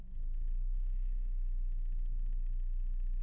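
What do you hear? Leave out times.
Low, steady rumble of traffic and an idling car heard from inside the stopped car's cabin.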